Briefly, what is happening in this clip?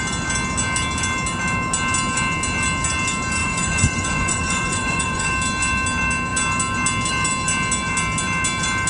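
Vintage PCC streetcar rolling past close by.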